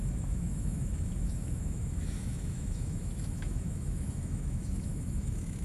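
Insects chirring steadily in a high, pulsing band over a steady low rumble, with a few faint clicks.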